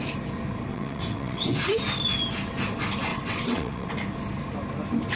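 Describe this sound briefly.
Steady hum of a city public-transport vehicle, heard from inside while it stands waiting to move off.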